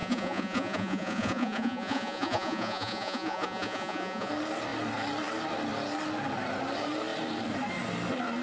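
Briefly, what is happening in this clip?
Chevrolet dually pickup's diesel engine held at high revs under heavy load, its pitch wavering up and down, while its rear tyres spin on the pavement towing against a semi truck.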